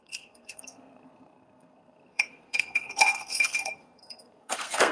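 Small metal Gurtner carburetor parts clinking against the inside of a ceramic mug as they are fished out of a WD-40 soak, with a few light ticks and then clusters of ringing clinks. A short hiss of compressed air comes just before the end.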